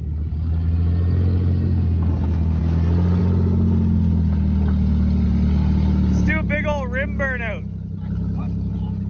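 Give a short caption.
Pontiac Grand Prix engine revving hard under load while its front wheel spins in the mud in a burnout. The revs hold high, drop and climb again several times, with brief squeals over the top.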